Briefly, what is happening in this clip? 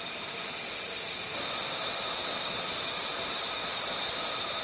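F-35C Lightning II's single F135 turbofan jet engine running steadily: a dense rushing noise carrying several high, steady whining tones.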